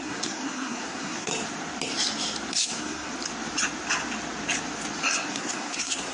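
Metal fork clinking and scraping against a stainless steel plate while twirling and picking up instant noodles, in irregular light knocks a second or so apart.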